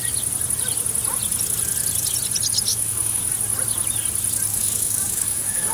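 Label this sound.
insects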